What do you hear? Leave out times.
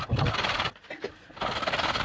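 Carrot being grated on a metal box grater: repeated rasping strokes against the steel teeth.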